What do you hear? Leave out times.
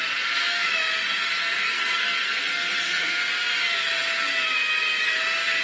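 Electric car polisher with a foam pad spinning against car paint, a steady high whine.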